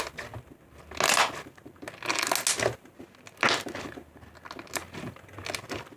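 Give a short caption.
Fluffy slime crackling as it is pressed down and pulled apart with a wire kitchen utensil.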